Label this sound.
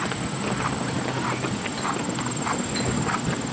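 horse hooves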